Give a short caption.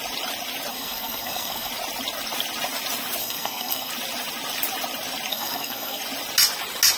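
Small forest stream running steadily over rocks.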